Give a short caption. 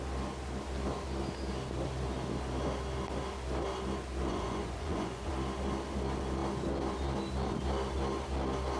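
Gondola cabin of the Genting Skyway cable car in motion.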